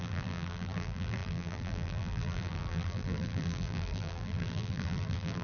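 Freight train of covered hopper cars rolling past at trackside, its wheels clicking over the rail joints now and then, with a steady low rumble of wind on the microphone.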